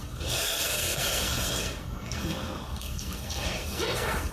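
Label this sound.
cough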